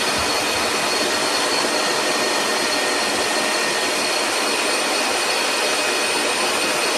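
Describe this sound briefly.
Bare vacuum cleaner motor, a brushed universal motor, running on mains power: a steady high whine over an even rush of air.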